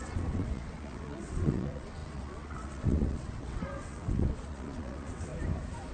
walking across the area. water, children etc.
recorded june 23rd, 2008.
project: "hasenbrot - a private sound diary"
Lippstadt, Germany